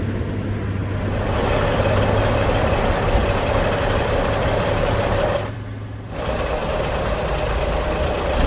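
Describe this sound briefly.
A heavy truck-like engine runs steadily throughout.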